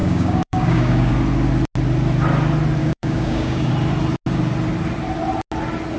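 A steady low hum made of several held tones, broken by brief dropouts to silence about every second and a quarter.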